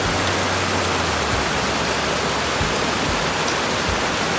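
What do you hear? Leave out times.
Small mountain creek rushing steadily over rocks and a little cascade.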